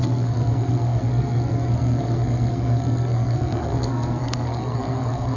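A steady low machine hum with a fainter higher tone over it, and one brief tick about four seconds in.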